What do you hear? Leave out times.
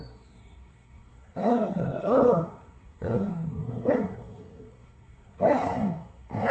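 Two dogs growling back and forth over a toy, in about six drawn-out bouts that rise and fall in pitch.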